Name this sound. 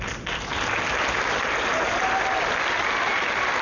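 audience applause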